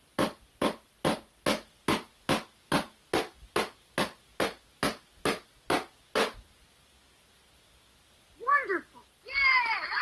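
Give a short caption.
LeapFrog Learning Drum toy: a short spoken phrase from the toy.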